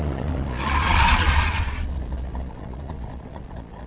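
A car engine rumbling low, with a loud screech of tyres skidding for about a second near the start.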